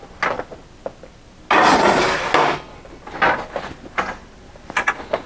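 Aluminium boom and metal fittings of a Van Mark Trim-A-Table TAT60 clattering and knocking as the boom is laid on the folded-down table. There is a longer rattle about one and a half seconds in that ends in a sharp click, then a few separate knocks.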